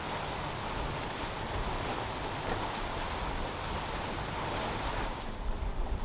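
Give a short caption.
Surf and rushing water with wind buffeting the microphone.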